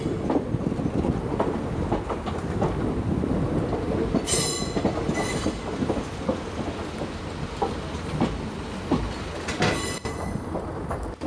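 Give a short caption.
Passenger train running along the track.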